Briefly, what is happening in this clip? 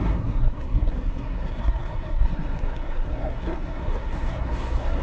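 Cab noise of an HME Ferrara ladder truck under way: a steady diesel engine drone with road rumble.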